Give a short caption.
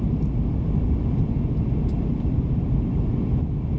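Cabin noise of an Airbus A330's Rolls-Royce Trent 700 engines and the rushing airflow at climb-out: a steady, loud low rumble with a faint hum in it.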